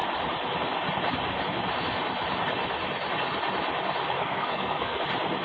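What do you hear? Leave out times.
Passenger train of LHB coaches running at speed, heard from an open coach door: a steady rush of wheel-and-rail noise mixed with wind on the microphone.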